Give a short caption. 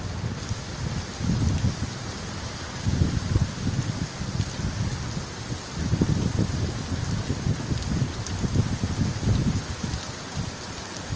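Heavy rain pouring and splashing on a wet road: a steady, even hiss.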